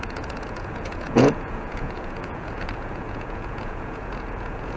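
Car driving on a slushy, snowy street, heard from inside the car: steady road and tyre noise with scattered small ticks, and one louder thump about one and a half seconds in.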